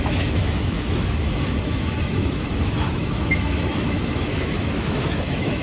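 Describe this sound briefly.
Intermodal freight train's double-stack container cars rolling past close by: a steady, loud rumble of steel wheels on the rails, with scattered clicks over rail joints and a few brief, faint wheel squeals.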